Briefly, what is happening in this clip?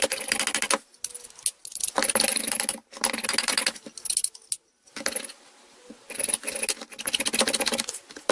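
Rusty old hole punch being handled and its spring-loaded lever worked.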